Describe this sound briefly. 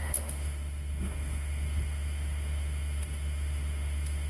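Metal scraping and clicking as needle-nose pliers grip and work at a seized detent pin in a deadbolt lock cylinder.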